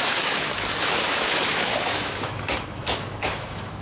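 Leaves and branches rustling as someone pushes through dense bush, then three sharp snaps or knocks about a third of a second apart, typical of sticks being broken or struck.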